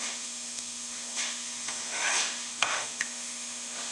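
Scrambled eggs sizzling in a nonstick frying pan while a plastic slotted spatula stirs and scrapes them around, with several uneven scraping strokes over a steady sizzle.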